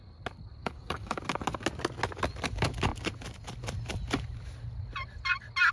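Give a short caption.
Wooden box turkey call played as a fly-down cackle: a quickening run of short clucks, with a hat beaten to mimic a hen's wingbeats.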